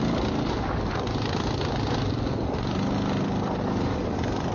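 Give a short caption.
ATV engine running under way, its pitch rising and falling a few times with the throttle.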